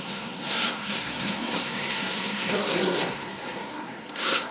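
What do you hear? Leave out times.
Automatic vertical granule packing machine running through its bagging cycle, packing snack chips.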